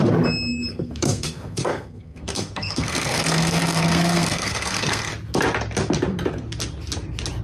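Mahjong tiles clicking and clacking as they are played and handled on the table: a string of sharp irregular clicks, with a couple of seconds of continuous rattle partway through.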